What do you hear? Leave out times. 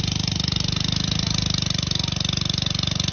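A small engine running steadily.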